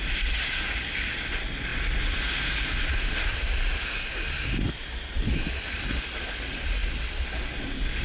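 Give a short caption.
Skis sliding and scraping over groomed snow during a fast downhill run, a continuous hiss with occasional knocks, with wind rumbling on the microphone.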